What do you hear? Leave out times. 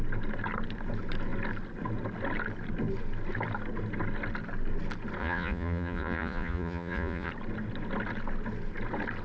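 Nelo Vanquish sprint kayak under hard racing strokes: the paddle blades catch and splash in a quick, even rhythm, alternating sides, over water rushing along the hull and a steady low rumble.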